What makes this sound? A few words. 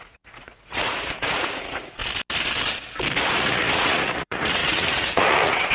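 machine gun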